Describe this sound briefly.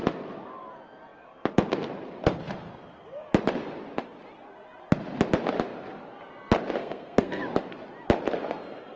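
Aerial fireworks going off in quick succession.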